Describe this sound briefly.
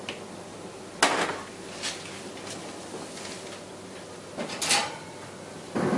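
A few sharp clicks as sea salt is shaken onto king crab pieces on a wire grilling rack.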